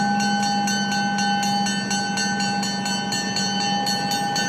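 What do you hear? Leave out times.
Freight train rolling past, a continuous rumble with a steady high-pitched squeal of several tones and scattered clicks from the wheels.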